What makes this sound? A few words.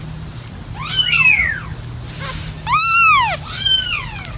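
kitten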